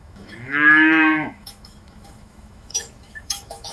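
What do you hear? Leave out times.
Cows mooing: three long moos.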